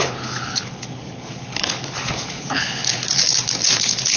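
Foil wrapper of a Pokémon trading-card booster pack being handled and torn open: a few light clicks and rustles, then from about three seconds in a dense run of crinkling that grows louder.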